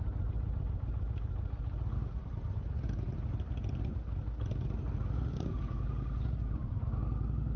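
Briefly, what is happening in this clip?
Indian Springfield Dark Horse being ridden at road speed, heard mostly as heavy, steady wind rumble on the microphone over the motorcycle's running.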